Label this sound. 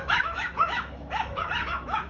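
dog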